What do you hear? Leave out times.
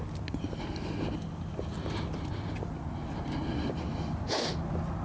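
Footsteps on concrete pavement over a steady low rumble that slowly grows louder.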